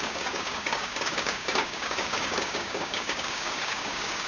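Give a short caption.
Rain falling.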